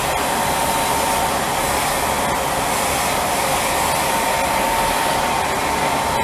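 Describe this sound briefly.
HVLP spray tan machine running steadily, its turbine blowing air through the handheld spray gun as it mists tanning solution onto skin: a continuous rush of air with a steady whine.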